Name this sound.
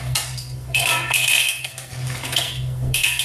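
shells in wok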